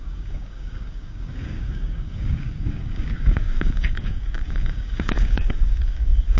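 Wind and sea noise buffeting the microphone aboard a boat, swelling in the middle, with several sharp knocks in the second half.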